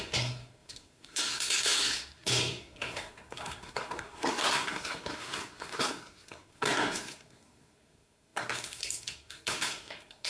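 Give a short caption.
Hands handling small cardboard boxes, plastic-wrapped sweets and small plastic toys on a tabletop: rustling and crinkling of wrappers, scraping card and clicks of plastic, in irregular bursts with a few short pauses.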